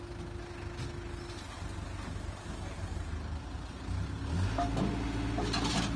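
Flatbed truck engine running to power its hydraulic loader crane: a steady low hum that grows louder, with a steady whining tone, about three and a half seconds in as the crane is worked. A couple of short metal clanks come in the second half.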